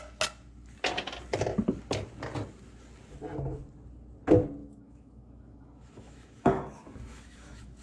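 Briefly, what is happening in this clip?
Small plastic parts and paper being handled: irregular clicks, taps and light rustles.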